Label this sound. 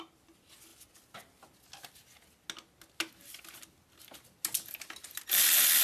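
electric ratchet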